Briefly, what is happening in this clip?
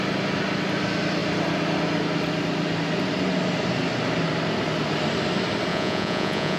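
Simulated diesel engine sound of a radio-controlled Kenworth heavy-haul truck model, running steadily at a low, even pitch.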